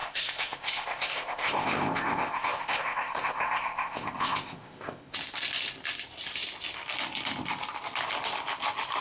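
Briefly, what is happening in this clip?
Granular bonsai potting mix being poured and spread into a pot: a dry, gritty rustling full of small clicks.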